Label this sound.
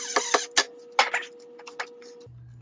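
cordless drill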